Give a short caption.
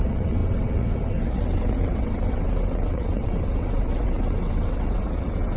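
Helicopter in flight heard from inside the cockpit: a steady, loud rotor and turbine drone.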